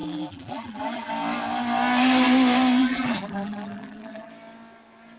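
Rally car engine at high revs passing close by, growing louder to a peak a little under two and a half seconds in, then dropping in pitch as it goes past and fading away.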